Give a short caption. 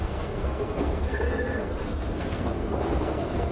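Container wagons of a long intermodal freight train rolling past close by.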